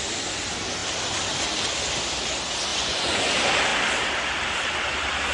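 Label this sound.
ocean waves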